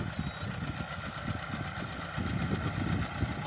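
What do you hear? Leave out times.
Massey Ferguson 385 tractor's diesel engine running steadily, growing gradually louder through the stretch.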